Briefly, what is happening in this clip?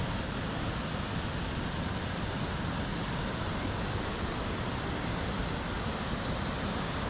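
Mountain creek rushing in white water over rocks, a steady noise that grows slightly louder as it gets nearer.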